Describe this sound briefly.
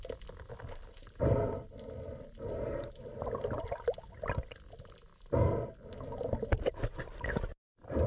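Water sloshing and gurgling with irregular knocks, muffled as if heard underwater.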